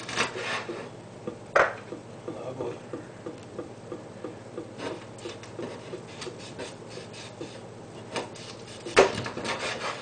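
Heavy meat cleaver chopping chicken wings on a wooden cutting board: a few sharp chops, the loudest about one and a half seconds in and near the end, with lighter knocks and scraping of meat on the board between them.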